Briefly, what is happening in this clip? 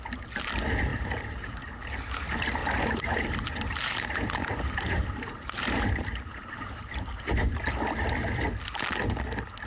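Gusty wind buffeting the microphone with a low rumble.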